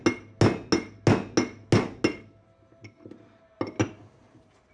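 Steel hammer tapping the end of a bolt through a Datsun truck's steering spindle, driving a tube and kingpin bushing along the shaft. There are quick ringing metal-on-metal blows at about three a second for a little over two seconds, then a pause and two lighter taps near the end.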